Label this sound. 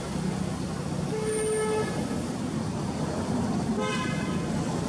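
car horn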